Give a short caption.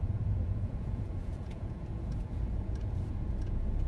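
Road and engine noise heard from inside a moving car: a steady low rumble of tyres and engine, the engine's hum shifting in pitch now and then as the car drives on.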